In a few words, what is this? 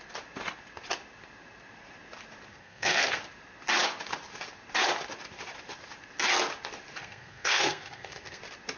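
knife cutting foam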